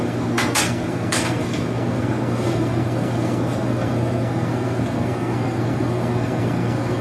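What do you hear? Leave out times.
Steady low hum of kitchen machinery, a fan or refrigeration unit.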